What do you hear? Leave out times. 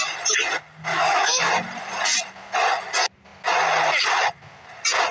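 Spirit box sweeping through radio stations.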